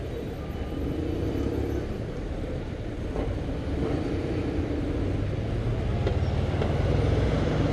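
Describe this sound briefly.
BMW motorcycle engine running at low speed in city traffic, its humming note coming and going several times over a steady low rumble.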